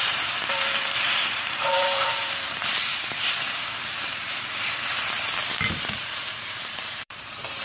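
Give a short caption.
Pork neck steaks sizzling on a hot, thick cast-iron griddle plate.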